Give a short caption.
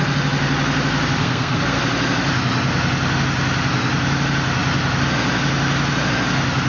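2009 Harley-Davidson V-Rod Muscle's 1250 cc liquid-cooled Revolution V-twin idling steadily through Vance & Hines aftermarket exhaust.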